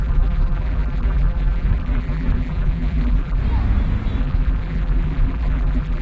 林森公園, Taipei City - Night in the park
Night in the park, Traffic Sound
Please turn up the volume
Binaural recordings, Zoom H4n+ Soundman OKM II